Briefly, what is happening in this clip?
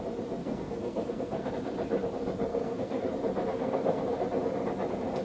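Distant narrow-gauge steam train running along a stone embankment.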